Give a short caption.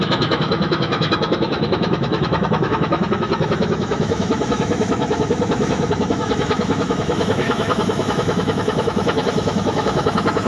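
Cargo ship's diesel engine running steadily under way, a loud, dense rapid pulsing that fills the deck.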